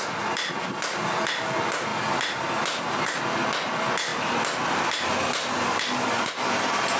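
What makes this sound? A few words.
hammer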